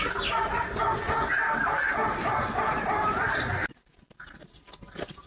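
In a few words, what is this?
chicken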